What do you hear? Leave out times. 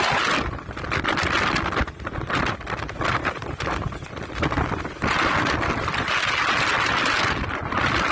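Strong wind buffeting the microphone in loud, rushing gusts.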